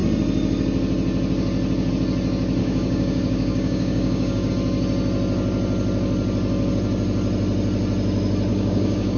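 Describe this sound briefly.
2017 Subaru WRX STI's turbocharged 2.5-litre EJ257 flat-four boxer engine idling steadily. It is warming up toward operating temperature on freshly changed oil.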